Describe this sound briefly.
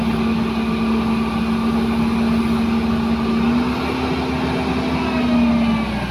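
Diesel engine of a Dynapac CA250 vibratory roller, stuck in mud, running steadily under load.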